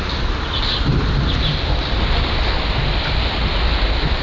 橋仔村, Beigan Township - Greet
Small village, Greet